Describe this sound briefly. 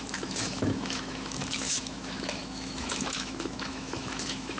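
Close-up chewing and biting of hard-boiled eggs coated in masala gravy: wet mouth sounds with many small clicks.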